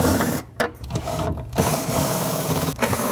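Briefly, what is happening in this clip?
Cordless power driver running in short bursts as it backs the screws out of a UTV's plastic clutch cover, with clicks and rattles of the screws and cover being handled.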